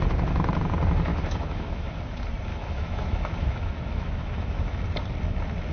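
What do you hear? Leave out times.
A vehicle driving on a dirt road, heard from inside the cab: a steady low rumble of engine and tyres, with wind buffeting the phone's microphone.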